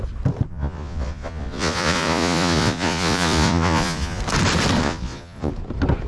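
A striped bass is handled into a cooler of ice, with ice and a plastic ice bag rattling and crinkling for about three seconds. Separate knocks come a little before and again near the end.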